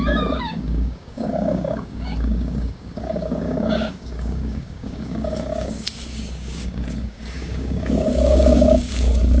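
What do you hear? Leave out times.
British Shorthair mother cat purring close up.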